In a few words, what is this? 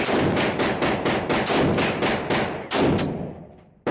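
rifle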